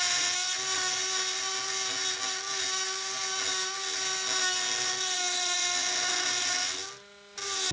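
Electric rotary tool with an abrasive grinding stone grinding down a rusted steel rivet head: a steady high whine over a grinding hiss, which cuts off about seven seconds in.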